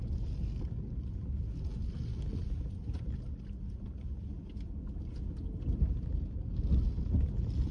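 A vehicle driving on an unpaved gravel track: a steady low rumble of tyres and running gear, with wind on the microphone and a few bumps that get louder about two-thirds of the way through.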